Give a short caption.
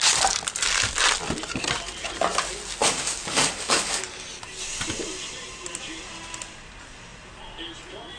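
Foil wrappers of trading-card packs crinkling and tearing as the packs are ripped open by hand.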